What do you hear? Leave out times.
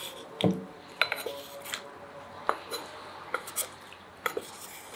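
Wooden spatula tapping and scraping against a perforated metal steamer tray and a ceramic plate as steamed manty dumplings are slid off: a scatter of light clicks and taps.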